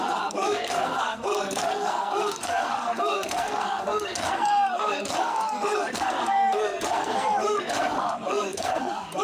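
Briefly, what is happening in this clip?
A large crowd of male Shia mourners calling out together during matam, with many sharp slaps of hands striking chests throughout.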